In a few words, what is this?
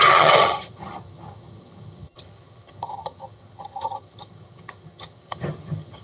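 lathe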